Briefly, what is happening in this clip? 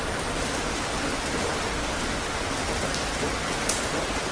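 Steady rain falling throughout.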